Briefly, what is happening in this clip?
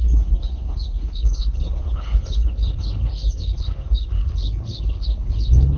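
Small birds chirping over and over, many short high calls, over a steady low rumble.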